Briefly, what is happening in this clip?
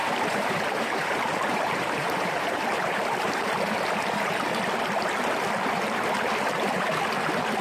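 Small stream flowing steadily over rocks, a constant rushing of water.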